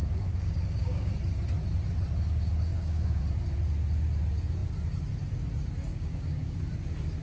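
A car engine rumbling deeply and steadily at low revs, easing off slightly about four and a half seconds in.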